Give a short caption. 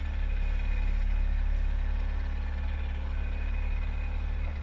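Outboard motor running at a steady speed on a small open boat under way, with water rushing along the hull.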